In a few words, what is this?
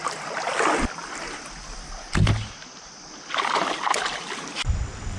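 bow shot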